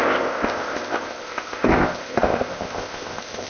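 Rain falling steadily in a forest, with a low rumble underneath. It starts suddenly, is loudest at the start, and swells again a few times.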